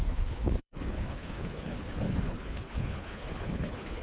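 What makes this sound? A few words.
wind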